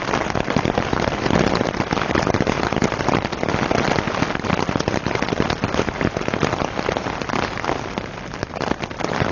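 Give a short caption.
Rain falling.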